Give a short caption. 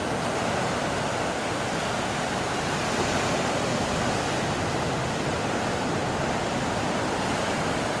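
Caribbean Sea waves breaking and washing over rocks and a stone breakwater: a steady rush of surf.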